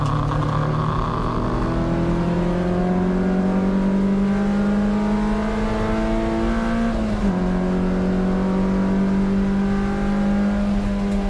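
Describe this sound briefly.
Toyota MR2 race car's engine, heard from inside its cabin, pulling hard at racing speed.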